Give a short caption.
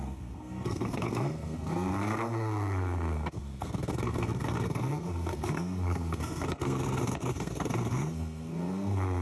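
Turbocharged, built Nissan VQ35DE 3.5-litre V6 in a 350Z, free-revving hard.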